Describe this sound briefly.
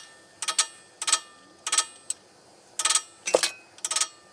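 Hammer blows on a metal punch against a flathead Briggs & Stratton engine's cylinder block, staking notches around a loose valve seat so that it stays in.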